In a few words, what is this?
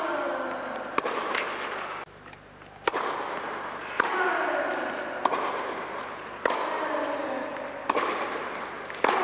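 tennis ball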